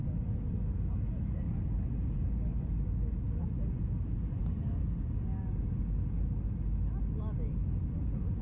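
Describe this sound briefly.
Steady, loud cabin noise inside an Airbus A319 airliner on approach: a constant low engine and airflow rumble. Indistinct voices of people talking sound faintly over it now and then.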